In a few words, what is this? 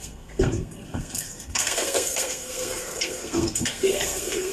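liquid pouring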